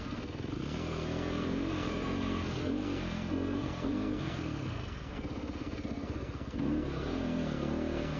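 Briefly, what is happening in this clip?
Quad's engine revving hard and easing off over and over under racing throttle.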